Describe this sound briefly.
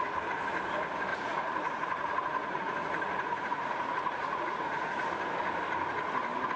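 Model BR Class 37 diesel locomotive running along a layout. It makes a steady drone with a constant high whine that holds the same pitch throughout.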